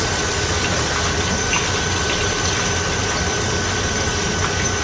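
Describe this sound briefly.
Seasoned French fries deep-frying in hot oil in a pan: a steady sizzling hiss.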